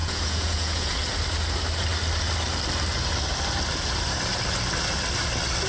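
Potato sticks deep-frying in hot oil in an open pan: a faint, steady sizzle that picks up slightly just after the start.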